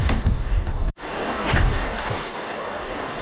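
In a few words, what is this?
canoe paddle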